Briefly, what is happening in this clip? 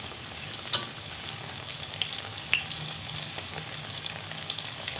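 Pastel pastries deep-frying in a wok of hot oil as they are turned with tongs: a steady sizzle with sharp crackles and pops throughout.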